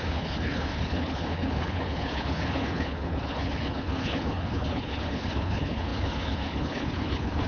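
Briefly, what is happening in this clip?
Norfolk Southern intermodal freight train crossing a long concrete arch bridge: diesel locomotives running and the trailer-carrying cars rolling, a steady low rumble.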